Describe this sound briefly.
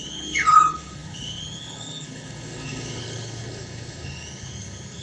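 Oriental magpie-robin (kacer) singing.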